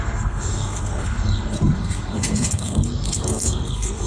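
Garlic cloves being peeled by hand: faint dry crackling and rustling of the papery skin, with scattered small clicks.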